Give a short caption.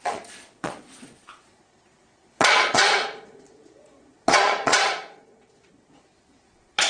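Steel earth-anchor plate being struck and knocked straight, metal on metal. A few light knocks come first.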